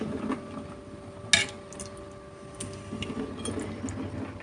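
Metal ladle clinking against a ceramic soup plate and pot as thick soup is ladled out, with soft liquid slops between the clinks. There are a few sharp clinks, the loudest about one and a half seconds in, over a faint steady hum.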